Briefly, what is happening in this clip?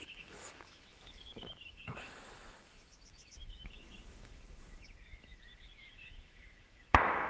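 Songbirds singing: runs of high repeated notes and descending trills.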